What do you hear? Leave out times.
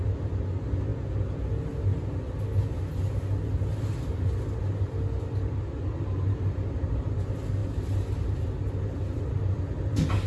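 Steady cabin rumble of a Scania K320UB hybrid bus on the move.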